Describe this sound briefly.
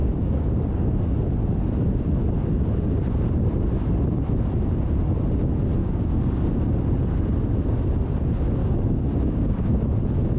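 Steady low rumble of a car driving along a paved road at speed: tyre noise and wind, unbroken and even throughout.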